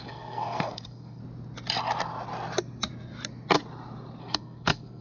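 Fingerboard being ridden and flipped on a wooden box and ramp: a dozen or so sharp clacks of the tail popping and the wheels landing, with a few short scrapes of the wheels rolling and the board sliding.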